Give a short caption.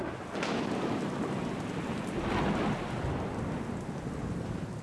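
Thunderstorm.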